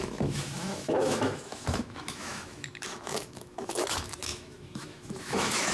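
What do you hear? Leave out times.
A utility knife scraping and cutting through the seal sticker on an aluminium card-box case, in several short strokes.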